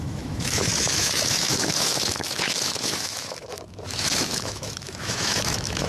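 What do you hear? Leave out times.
Dry leaf litter rustling and crinkling close to the microphone in long stretches, with scattered sharp clicks.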